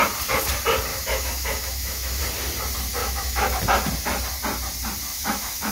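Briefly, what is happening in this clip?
Golden retriever panting rapidly and evenly, excited while waiting to be fed.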